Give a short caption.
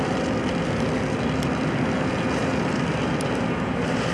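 Fire hose water stream spraying and splashing onto burning garbage, over the steady drone of a running truck engine.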